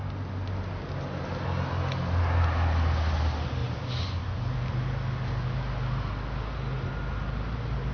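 Road traffic: a car engine's low hum with tyre noise, swelling briefly about two and a half seconds in.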